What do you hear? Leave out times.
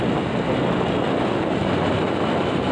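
Motorcycle riding along: the engine running steadily under a constant rush of wind and road noise on the phone's microphone.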